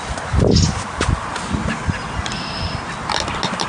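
A putter tapping a mini-golf ball, then a few faint clicks near the end as the ball drops into the cup.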